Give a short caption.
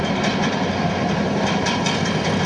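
Heavy diesel demolition machinery running steadily, its engine drone overlaid with continuous clanking and rattling.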